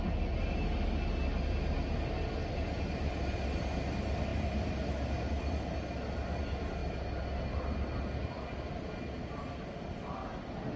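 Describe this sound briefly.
Class 69 diesel-electric locomotive passing slowly at the head of a freight train, its EMD 710 diesel engine giving a deep, steady rumble.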